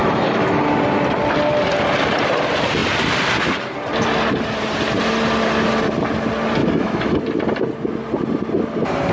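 A Caterpillar excavator's diesel engine and hydraulics running under load as it digs and swings rock, with rocks clattering against the steel bucket and truck bed, the clatter thickest in the second half.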